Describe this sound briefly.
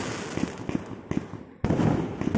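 Witch Doctor 200-shot firework cake firing: a rapid, nearly continuous barrage of shots launching and bursting.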